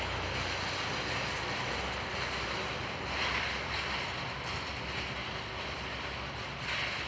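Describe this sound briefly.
Airbus A320 jet engines at takeoff thrust as the airliner lifts off, a loud steady noise with a high whine.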